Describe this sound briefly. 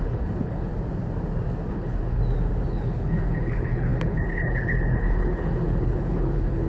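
Steady low rumble of road traffic.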